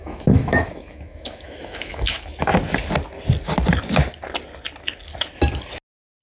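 Close-miked eating sounds: chewing, lip smacks and wet squishing as rice and curry are eaten by hand, heard as a run of short sharp clicks at uneven intervals. The sound cuts out completely about five and a half seconds in.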